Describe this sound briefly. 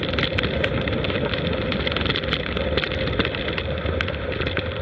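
Riding a bicycle downhill: steady wind rush on the camera's microphone and tyre rumble, with frequent small clicks and rattles from bumps in the track.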